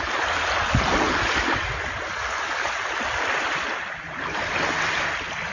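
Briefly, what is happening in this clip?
Small waves on Lake Michigan washing steadily on the shore.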